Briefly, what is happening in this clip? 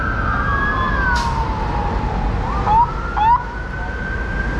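Emergency vehicle siren wailing in slow sweeps up and down in pitch, at times two wails overlapping.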